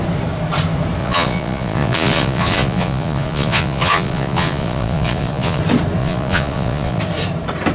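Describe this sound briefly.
Kitchen handling noises over a steady low hum: a dozen or so scattered sharp knocks and clinks of utensils and dishes.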